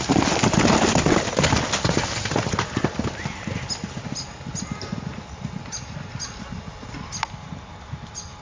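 Horse's hooves clip-clopping, busiest and loudest in the first three seconds, then thinning out to scattered steps, with one sharp click about seven and a half seconds in.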